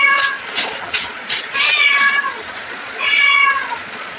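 Three drawn-out, high-pitched meow-like calls, each about half a second long, with a few sharp clicks between the first two.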